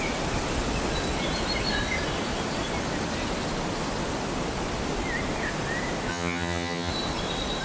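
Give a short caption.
Outdoor park ambience: a steady rushing background noise, with small birds chirping in short calls on and off.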